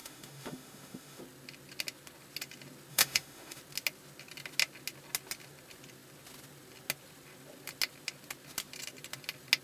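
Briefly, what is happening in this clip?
Small screwdriver unscrewing the tiny bottom-case screws of a MacBook Pro: irregular sharp metallic clicks and ticks, some in quick clusters, as the bit seats and turns and the screws are handled.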